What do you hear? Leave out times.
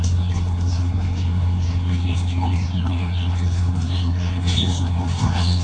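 Dry sunflower seeds in their shells rustling and clicking as several hamsters scurry and dig through them, over a steady low hum.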